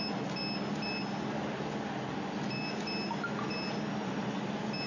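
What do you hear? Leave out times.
Touchscreen control panel of a jewelry laser welding machine giving short high beeps as its keys are pressed, in several quick runs, over a steady low hum.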